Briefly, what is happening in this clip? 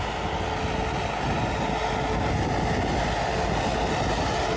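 John Deere 5210 tractor's diesel engine running steadily under load while pulling a cultivator through tilled soil, a steady drone that slowly grows louder as the tractor comes closer.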